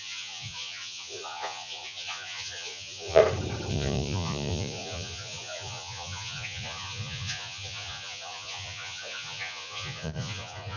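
Heavy rain falling and splashing on a paved street, a steady hiss, with a single thump about three and a half seconds in.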